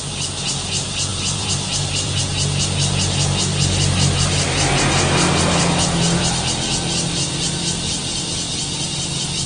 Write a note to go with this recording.
Traffic Sound, Cicadas sound, Hot weather, Zoom H2n MS+XY